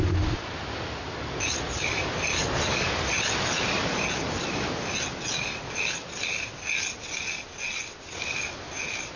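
A low steady hum cuts off suddenly just under half a second in. Then a soundtrack ambience of high chirps, as from crickets, repeats about two to three times a second over a steady hiss, ending shortly before the close.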